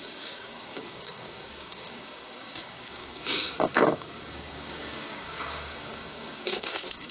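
Small hard plastic model-kit parts clicking and rattling as they are handled and sorted by hand, with scattered light clicks and a dense run of sharp clicks about six and a half seconds in.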